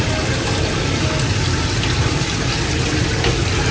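Hot tap water running steadily into a stainless steel sink.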